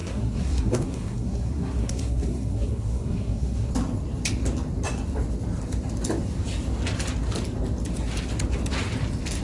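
Room tone: a steady low rumble with scattered faint clicks and small taps.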